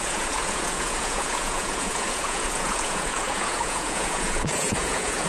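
Stream water babbling steadily over rocks, with two sharp knocks about a third of a second apart near the end.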